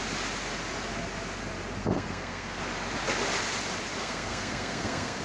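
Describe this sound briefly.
Strong wind blowing across the microphone over rough sea, waves breaking and washing against the boat's hull.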